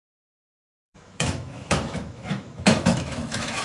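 After about a second of silence, a metal baking tray is slid into an oven along its rack runners, with several sharp clanks and a rattling scrape between them.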